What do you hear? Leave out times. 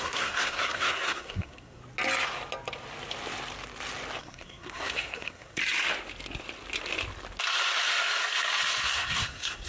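Crisp fried potato fingers tipped into a wok and tossed with a metal spatula: a dry crackling clatter of potatoes against metal, coming in several spells with short quieter breaks between.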